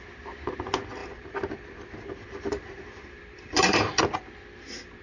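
Small open-end wrench working a hex nut on the steel frame of a portable basketball hoop: light metal clicks as it turns, with a louder clatter of metal on metal about four seconds in as the wrench is repositioned on the nut.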